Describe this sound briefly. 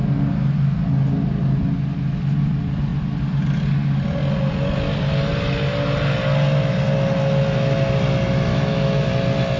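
Small gas engines of a Scag V-Ride stand-on mower pushing leaves and a gas backpack leaf blower, running as a steady drone.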